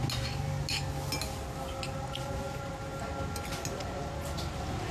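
Metal spoon and fork clinking against a glass bowl during eating: a handful of sharp, separate clinks at irregular intervals, over a steady low background hum.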